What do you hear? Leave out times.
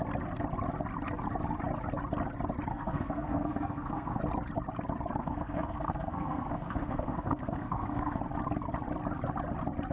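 Steady wash of circulating water in a 55-gallon home aquarium, even and unbroken, with most of its sound low and muffled.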